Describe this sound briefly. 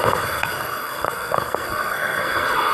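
Fabric of a backpack rubbing and brushing against the camera microphone, giving a few sharp clicks and scrapes over a steady hum.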